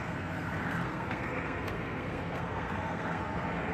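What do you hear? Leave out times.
A vehicle engine idling steadily, a low rumble with a thin steady whine over it.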